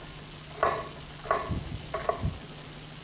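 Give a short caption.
Chef's knives chopping onion and portobello mushrooms on wooden cutting boards.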